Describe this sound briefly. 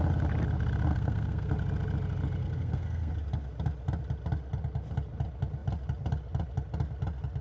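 Harley-Davidson Low Rider S's Stage 2 Milwaukee-Eight 117 V-twin running at low revs.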